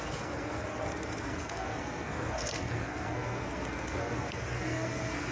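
Steady machine hum and rumble, with a few light plastic clicks as a float level switch is handled and turned over.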